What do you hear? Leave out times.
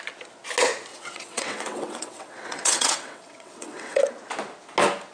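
A metal spoon clinking and scraping in a container of tomato sauce, with about six sharp knocks of utensils and kitchenware on the worktop.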